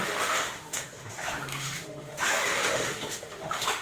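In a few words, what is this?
pouring water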